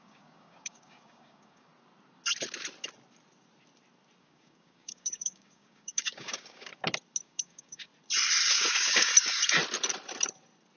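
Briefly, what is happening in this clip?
Lawn sprinkler's water jet sweeping past and spattering close by.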